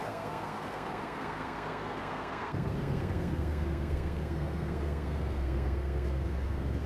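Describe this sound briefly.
Steady vehicle and road noise.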